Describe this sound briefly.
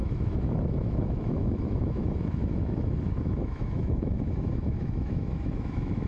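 Motorcycle engine running steadily while riding a dirt mountain road, buried in a loud, even rumbling noise.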